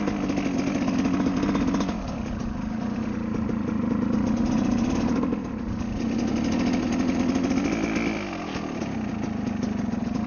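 Dirt bike engine running under throttle close up, its revs climbing and then dropping back three times as the bike rides off, then holding steady.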